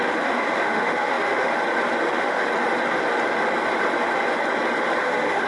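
Homemade wood lathe running with a damaged spindle bearing: a loud, steady mechanical rattle with a high whine running through it. It begins to die away near the end.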